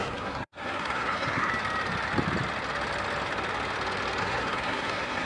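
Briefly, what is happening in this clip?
Diesel engines running steadily as a Caterpillar excavator loads sand into a dump truck, with trucks and tractors idling.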